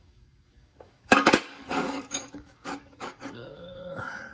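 Rusty steel bars clanking and scraping against each other as they are picked up and handled: one sharp clank just over a second in, then several lighter knocks and a rubbing scrape.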